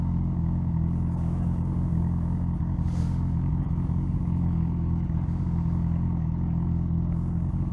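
1000cc sport motorcycle engine running steadily, its note holding at one even pitch.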